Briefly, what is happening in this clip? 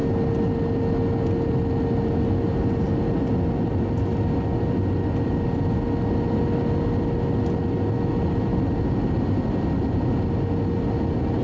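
Airbus A320 cabin noise on final approach: the steady roar of the jet engines and rushing air.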